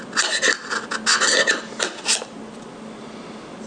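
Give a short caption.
Magnetic lens cap being fitted onto a Polar Pro Helix magnetic variable ND filter on a camera lens.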